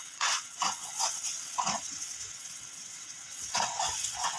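Sharp clinks and knocks of kitchen utensils being handled, several in the first two seconds and two more near the end, over a faint steady hiss of grated radish frying in a steel kadhai.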